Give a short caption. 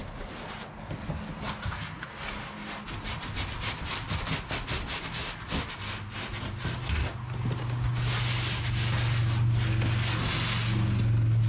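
Handling noise from unpacking and assembling a masonry saw.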